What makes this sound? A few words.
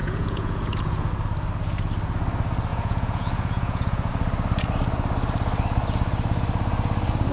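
engine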